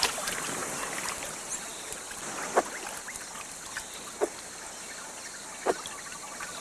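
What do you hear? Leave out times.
Shallow river water trickling and lapping.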